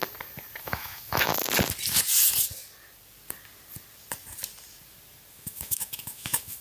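Rustling and rubbing noise from a phone being handled close to its microphone: a loud rustle about a second in, lasting about half a second, then a softer rustle and scattered light clicks.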